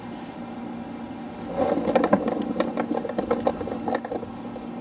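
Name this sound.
handling noise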